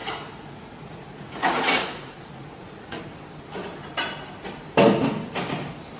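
A metal spoon scraping and clinking against a ceramic soup bowl and plate in a series of short, irregular strokes, the loudest a little over halfway through.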